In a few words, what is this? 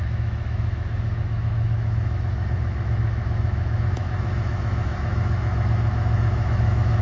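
diesel locomotive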